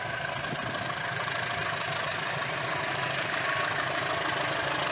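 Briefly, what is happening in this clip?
Diesel-electric locomotive hauling a passenger train, its engine running steadily and growing louder as it approaches and draws level.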